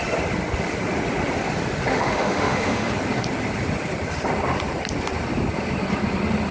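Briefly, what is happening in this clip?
Norfolk Southern double-stack intermodal well cars rolling past at close range: a steady rumble of steel wheels on rail.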